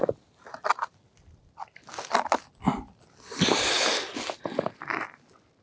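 Snow crunching on the ice as a pike tip-up is reset over its hole, with the man kneeling and then getting to his feet. It comes in several separate crunching bursts with short pauses between.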